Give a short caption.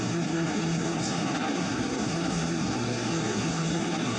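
Hydraulic pump of a scale RC Caterpillar 336 hydraulic excavator whining steadily, its tone shifting as the boom, arm and bucket move.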